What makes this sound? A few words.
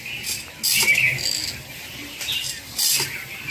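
sprayer pump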